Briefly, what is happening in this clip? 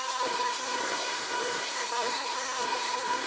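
Electric hand mixer running steadily with a high motor whine as its beaters cream butter and sugar.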